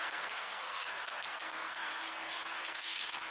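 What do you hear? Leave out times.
Brief rustling bursts from a marabou stork moving its wings and feet in dry leaf litter.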